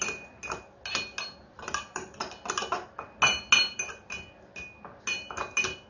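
A metal utensil stirring salad dressing in a small glass bowl, clinking against the glass in a quick, irregular run of taps, each with a short bright ring.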